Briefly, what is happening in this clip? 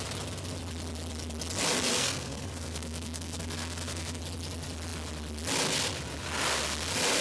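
Vintage 1960s drag-racing cars' V8 engines idling loudly with a deep, steady note.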